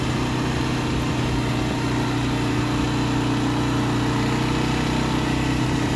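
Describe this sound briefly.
ATV engine running steadily under way.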